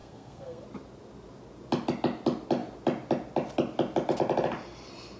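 A young girl laughing: a run of about a dozen quick, pitched laughs that come faster toward the end and then stop, after a couple of seconds of quiet room tone.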